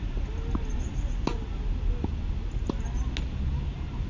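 Tennis balls struck by a racket: two sharp pops, the louder one about one and a half seconds in and another near the end, with a few fainter knocks between, over a steady low rumble.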